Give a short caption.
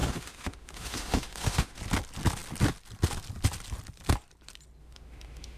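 Plastic mailer bag being cut open with a pocket knife and handled, crinkling and crackling with many sharp crackles.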